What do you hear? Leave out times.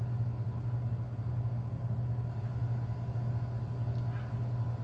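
Steady low hum of a running machine or appliance, unchanging throughout.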